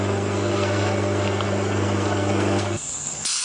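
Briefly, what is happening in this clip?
Milling machine's spindle running steadily with a hum while drilling holes in an aluminium plate.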